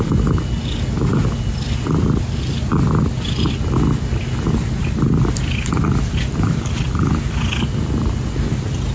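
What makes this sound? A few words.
cat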